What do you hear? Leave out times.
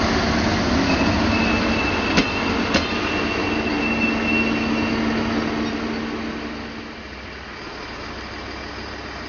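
Siemens Desiro VT642 diesel multiple unit passing.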